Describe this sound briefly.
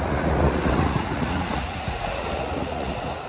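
A passenger train passing through the station: wheels rumbling on the rails.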